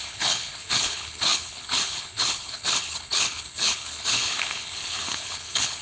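Grass being cut by hand with a sickle: about ten short swishing cuts in a steady rhythm, roughly two a second, stopping about four and a half seconds in.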